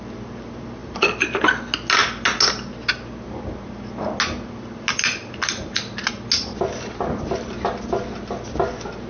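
Small metal parts clinking against each other in a hand and being dropped one at a time into a shallow metal dish: a run of sharp metallic clinks and taps, fainter toward the end.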